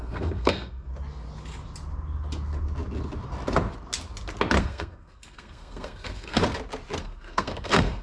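Plastic retaining clips of an Audi A5's interior door card popping loose as the panel is pried off the door from a corner, several sharp snaps spread over the few seconds, with dull handling knocks of the panel.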